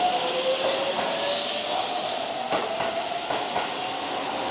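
Keihan electric commuter train moving past along the platform: the traction motors' whine steps down in pitch just after the start and then slowly rises as the train gathers speed, with a few clacks of wheels over rail joints around the middle.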